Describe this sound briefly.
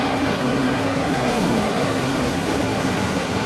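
John Deere 2038R compact tractor's three-cylinder diesel running steadily under load, driving a Rhino TS10 flex-wing rotary cutter through tall grass; a continuous engine drone with the mower's spinning blades, the pitch shifting slightly a few times as the load changes.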